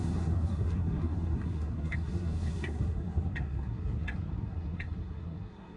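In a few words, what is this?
car interior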